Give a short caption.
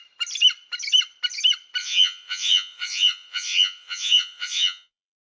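An eagle calling.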